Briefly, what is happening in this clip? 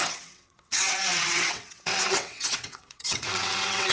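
Electric stick blender puréeing steamed pumpkin chunks in a steel pot, its motor running with a steady whine.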